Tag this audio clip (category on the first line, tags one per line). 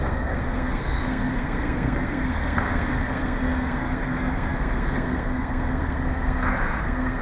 Soundscapes > Nature
Dendrophone
field-recording
modified-soundscape
natural-soundscape
raspberry-pi
sound-installation
soundscape
weather-data